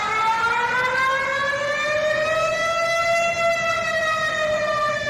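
Emergency alarm siren presented as Malaysia's: one long wail that rises in pitch over about three seconds and then slowly sinks, with many overtones.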